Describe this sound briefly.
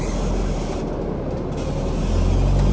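City bus running along the road, heard from inside the cabin.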